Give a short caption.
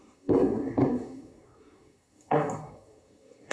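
Hand-cranked meat grinder grinding carrot.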